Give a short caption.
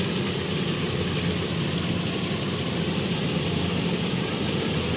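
Kubota DC-105X combine harvester's diesel engine running steadily under load while it harvests rice, a continuous drone with the rattle of its cutting and threshing gear.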